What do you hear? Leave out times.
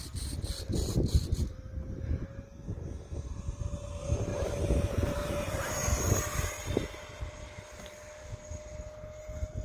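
FMS 50 mm electric ducted fan on a 4S battery, driving an Easy Iskra model jet in flight.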